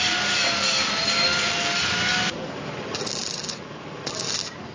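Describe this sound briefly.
Stick (shielded metal arc) welding on steel plate.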